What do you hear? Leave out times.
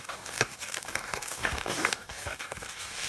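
Yellow padded bubble mailer crinkling and rustling in the hands as a DVD case is worked out of it, with irregular small clicks and scrapes.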